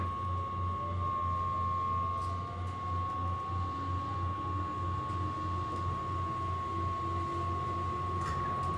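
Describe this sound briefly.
Keihan 5000 series electric train heard from inside the carriage, pulling away and accelerating.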